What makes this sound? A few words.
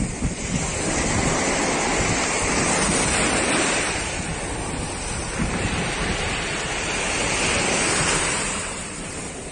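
ocean waves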